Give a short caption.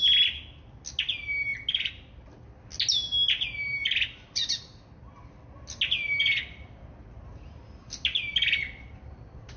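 Caged sâu đầu đỏ songbirds singing against each other in duel.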